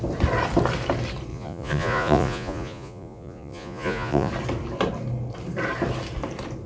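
A spoon stirring thick chicken and potato gravy in a pot: several slow, wet stirring strokes about every two seconds, with a few light clicks of the spoon against the pot.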